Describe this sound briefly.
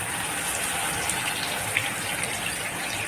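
Masala-marinated king mackerel sizzling in hot coconut oil in a kadai, with scattered pops. The sizzling starts suddenly as the first piece goes into the oil and keeps up as more pieces are laid in.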